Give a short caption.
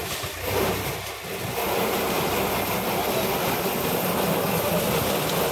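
Tractor engine running steadily as it powers a tractor-mounted sugarcane harvester cutting through standing cane.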